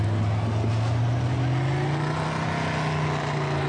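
Engine running steadily, its pitch rising slightly about halfway through and then holding.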